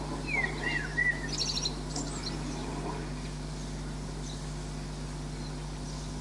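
A few short bird chirps about half a second in, followed by two quick high trills, over a steady low hum.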